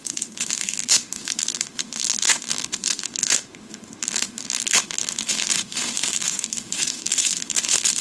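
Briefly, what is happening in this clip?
Wrapper of a 1990 Score football card pack crinkling and tearing as it is pulled open by hand.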